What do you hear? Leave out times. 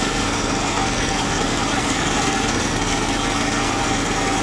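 Small stationary engine running steadily, driving a water-well drilling rig through V-belts and pulleys.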